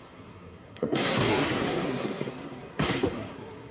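Black Cat 'Kingdom' 16-shot firework cake firing two shots, about half a second in and near the end. Each is a sharp bang followed by a second or more of crackling.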